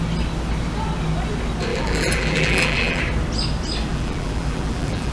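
Small birds chirping: short, quick high chirps at the start and again a little under three and a half seconds in, with a brief rustling noise in between, over a steady low background hum.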